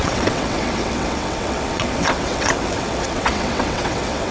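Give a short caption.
A few light, sharp clicks and taps of metal parts being handled while a bicycle headset press is assembled.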